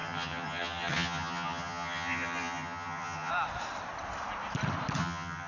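Football being struck and bouncing on artificial turf: a sharp kick about a second in, then two or three quick thuds of the ball landing and bouncing near the end.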